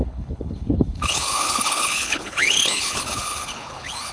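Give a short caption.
Traxxas Rustler radio-controlled truck.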